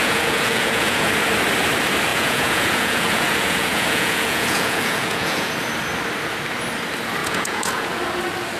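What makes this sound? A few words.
machinery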